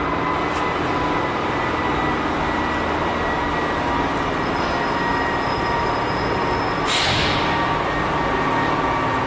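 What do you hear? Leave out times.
Electric locomotive moving slowly through a station: a steady hum with a few held tones.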